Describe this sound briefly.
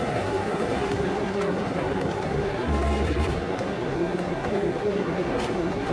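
Steady drone of a moving road vehicle heard from inside the cabin: road and engine noise with a constant two-note hum.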